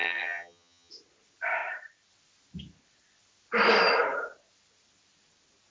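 A person breathing out hard three times, each heavy exhalation lasting under a second, with a brief low bump between the second and third.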